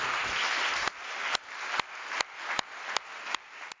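Audience applauding: a dense patter of clapping for about a second, thinning to scattered single claps about two or three a second.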